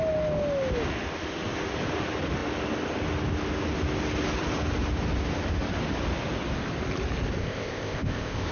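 Sea waves breaking and washing up over sand, a steady rush of surf with wind buffeting the microphone. A brief falling tone sounds about half a second in.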